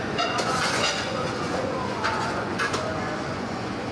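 Metal kitchen utensils clinking and clattering, a few sharp knocks with brief ringing, over steady background noise in a restaurant pizza kitchen.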